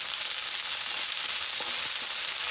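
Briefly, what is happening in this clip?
Chopped onion and garlic sizzling in hot oil in a kadhai, with a steady high hiss. A few light clicks come from a spoon stirring the onions in the pan.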